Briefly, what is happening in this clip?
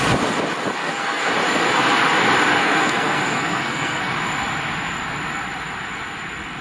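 A DB Class 101 electric locomotive hauling an InterCity train passes at speed.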